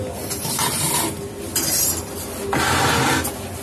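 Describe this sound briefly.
Sheet-metal cabinet cover of a Microtek EB700 inverter being worked loose and slid off by hand, metal scraping and rattling in several short bouts.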